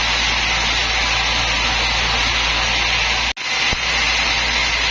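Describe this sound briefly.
Band sawmill blade running steadily through a large log of old mahogany, a constant high cutting whine over the low hum of the machine.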